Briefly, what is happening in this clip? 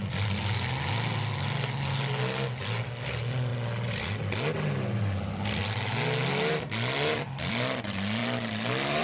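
Demolition-derby compact cars' engines revving up and falling back over and over, with more than one engine running at once.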